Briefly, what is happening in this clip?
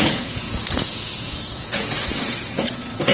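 Beef back ribs sizzling on the grate of a hot charcoal Weber kettle grill, with a few sharp clicks and pops scattered through.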